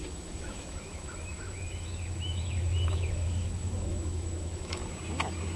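Low rumble of wind on the microphone in an open field, growing louder about two seconds in, with faint bird chirps, a run of short rising-and-falling notes, over the first half. A few sharp clicks near the end.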